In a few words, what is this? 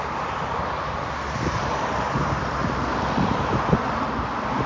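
wind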